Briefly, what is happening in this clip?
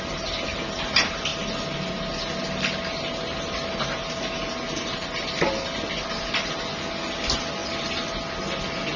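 Chicken pieces being stirred into boiling coconut-milk curry broth in a large metal wok: a steady bubbling and hissing, with a few sharp clinks of the metal spatula against the wok.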